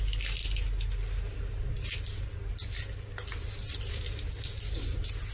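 A plastic piping bag being squeezed and handled, its plastic crinkling in scattered short rustles along with faint squishing.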